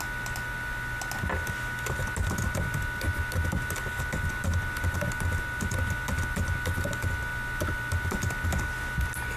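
Computer keyboard typing: faint, irregular keystroke clicks, some in quick runs.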